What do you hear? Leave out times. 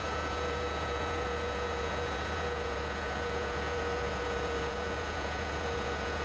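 J34 turbojet running steadily.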